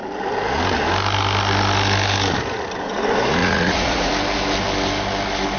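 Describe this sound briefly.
Rotary lawn mower driven by a 2.2 kW, 3000 rpm electric motor, running with a steady hum.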